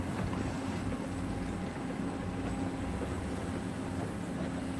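Caterpillar 365C hydraulic excavator's diesel engine running steadily as the machine digs.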